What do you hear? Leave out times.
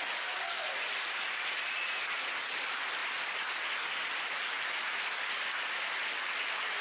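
A large audience applauding steadily and at length, a dense even clapping that holds its level without letting up.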